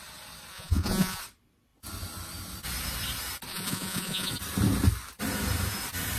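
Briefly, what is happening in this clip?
Handling noises from clearing a wall: stickers being peeled off a door and a road sign being worked loose, heard as rustling and scraping with two dull thumps. The sound comes in short clips joined by abrupt cuts.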